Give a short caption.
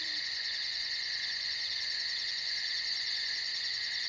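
Steady chorus of night insects, crickets and katydids, with a fast pulsing trill running throughout.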